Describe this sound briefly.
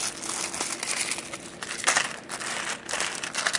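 Clear plastic jewelry bags crinkling and rustling as a hand sorts through them, in irregular crackles.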